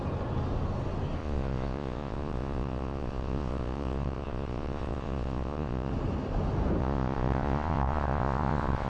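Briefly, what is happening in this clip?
Steady wind and road rumble on the microphone of a moving electric scooter.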